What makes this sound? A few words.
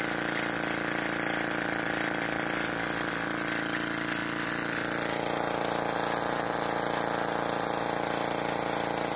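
small engine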